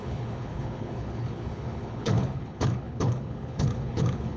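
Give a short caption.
Scattered metallic clicks and knocks of a socket wrench and spanner working on the rear wheel bearing hub bolts, a few of them sharper and louder, over a steady low hum.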